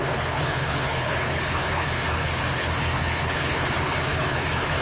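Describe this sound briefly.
Chevrolet Silverado 2500HD pickup engine running steadily at idle.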